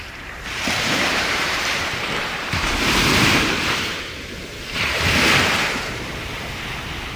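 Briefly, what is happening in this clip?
Sea waves breaking and washing in.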